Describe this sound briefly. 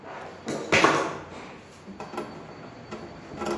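A hand screwdriver driving screws into the sheet-metal cover of an inverter cabinet.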